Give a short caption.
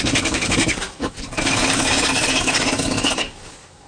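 Metal clicks and knocks from handling a homemade hydraulic bottle-jack tool and its steel plates.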